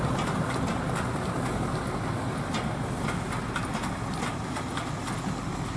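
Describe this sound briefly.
Two diesel locomotives double-heading a train of coaches run past.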